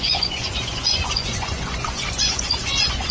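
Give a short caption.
Small aviary finches chirping and chattering in rapid, continuous high calls, over the trickle of a small recirculating waterfall.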